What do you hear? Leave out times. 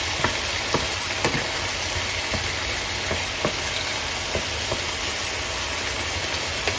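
Tomatoes and onions sizzling steadily in a nonstick frying pan.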